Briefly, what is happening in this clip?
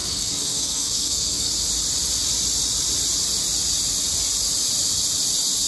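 A steady, high-pitched chorus of insects buzzing in the trees and undergrowth, unbroken throughout, over a low outdoor rumble.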